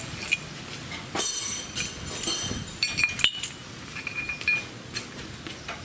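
Steel gears and hand tools from a Kubota DC105X combine harvester's dismantled gearbox clinking and rattling as a tool is worked against a gear on its shaft: a string of sharp metal clinks and short scrapes with brief high ringing, the loudest a little past three seconds in.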